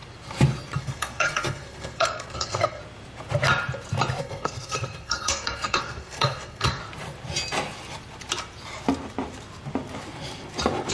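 Metal parts of a torn-down Honda GX31 small engine clinking and knocking together as they are handled and worked apart, with irregular sharp clicks and taps and a louder cluster of knocks near the end.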